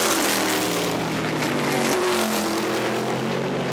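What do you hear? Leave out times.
Supermodified race cars' V8 engines running hard at racing speed, their pitch rising and falling as cars pass close by again and again.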